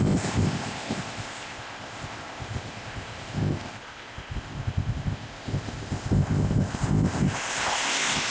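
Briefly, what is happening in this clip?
A large box truck drives past on a slush-covered road, engine running and tyres hissing through the slush.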